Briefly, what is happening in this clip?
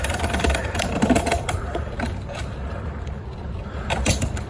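Wind rushing over the microphone and road rumble while cycling, with a light clicking rattle and a few sharp knocks.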